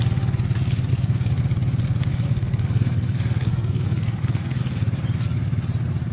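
ATV engine running steadily with a fast even pulse, with light rattling over it; it cuts off abruptly near the end.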